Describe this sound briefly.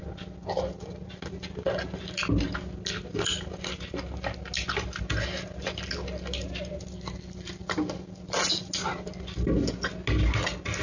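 Close-up eating sounds of chicken biryani with raita eaten by hand: chewing, with irregular small clicks and crackles and a few louder knocks.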